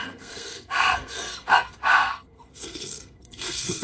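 Close-miked mouth sounds of eating a braised pork hock: about six short, noisy bursts of sucking at and biting into the meat, with breaths between.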